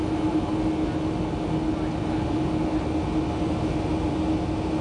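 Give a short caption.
Steady drone of a Boeing 737's CFM56 turbofan engines heard from inside the passenger cabin while climbing, an even rushing noise with a constant low hum running through it.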